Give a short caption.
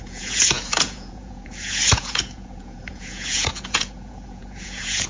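Stack of trading cards flipped through one at a time in the hands.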